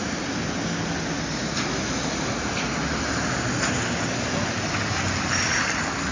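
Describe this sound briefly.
Steady traffic noise from cars on a wet road, with a NefAZ 5299 city bus running close by as it pulls up to the stop.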